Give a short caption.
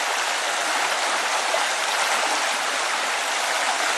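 Small waterfall cascading over rock into a shallow pool.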